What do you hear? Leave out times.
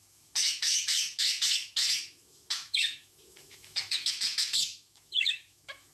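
Budgerigar singing.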